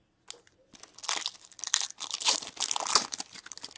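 Foil hockey-card pack being torn open and crinkled in the hands: a few light ticks, then a dense crackling rustle from about a second in, lasting about two and a half seconds.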